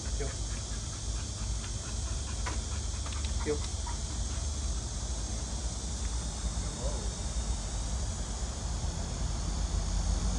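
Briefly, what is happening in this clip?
Steady, high-pitched chorus of insects over a low rumble, with a few faint clicks.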